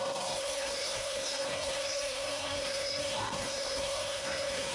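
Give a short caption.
Electric hand mixer running steadily, its beaters whirring through a runny egg-and-milk batter in a stainless steel bowl.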